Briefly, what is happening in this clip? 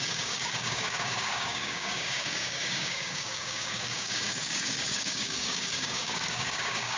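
Plarail battery-powered toy train (201-series commuter model) running on plastic track.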